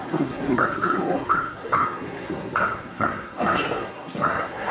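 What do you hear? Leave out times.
Footsteps of a roomful of salsa dancers on a wooden floor.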